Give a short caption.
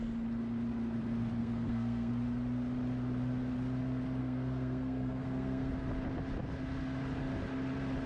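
1984 Johnson 120 hp V4 two-stroke outboard driving a bass boat at speed across the water, its pitch climbing slowly and steadily as the boat picks up speed, with water rushing along the hull.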